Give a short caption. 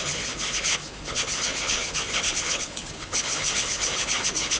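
Alcohol marker tip rubbing over cardstock as a flower is coloured in small circular strokes: a faint scratchy hiss that stops and starts with the strokes, with a couple of brief taps.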